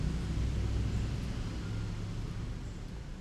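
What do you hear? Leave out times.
Kitchen knife tapping against a plastic cutting board while small onions are chopped.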